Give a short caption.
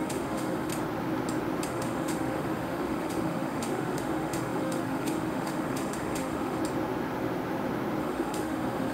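A pen tip ticking against the writing surface in short, irregular taps as dots and small letters are drawn, over a steady low hum.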